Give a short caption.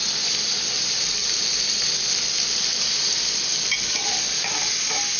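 Sliced onions frying in hot oil in an open pressure cooker: a steady sizzle.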